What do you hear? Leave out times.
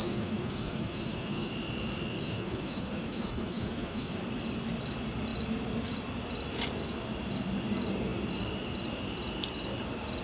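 A steady, high-pitched chorus of crickets trilling without pause.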